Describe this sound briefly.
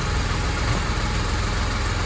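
2007 Lexus IS250's 2.5-litre V6 idling steadily in drive, heard from inside the cabin as a low, even rumble.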